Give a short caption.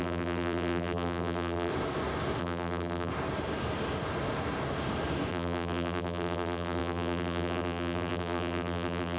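Air rushing past a Duo Discus glider's canopy in a fast, low pass, a steady hiss in the cockpit, with a faint wavering tone coming and going.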